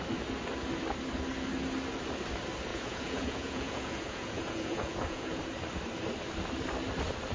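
Motorboat running at speed on a river: a steady engine drone under the rush of wind and water, with wind buffeting the microphone.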